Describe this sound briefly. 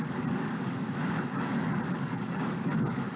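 Steady background rumble and hiss with no speech and no distinct events.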